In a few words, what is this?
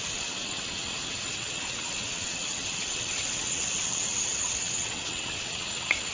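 insects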